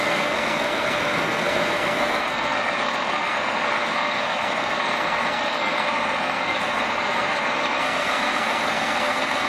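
Caterpillar Challenger 95E track tractor running on a factory test rig: loud, steady engine and drivetrain noise. The tone shifts about two seconds in.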